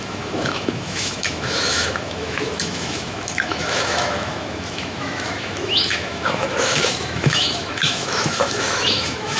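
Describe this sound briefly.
Close-up wet chewing and lip smacking of chicken curry and rice eaten by hand, with scattered small clicks and squelches as fingers mix the rice.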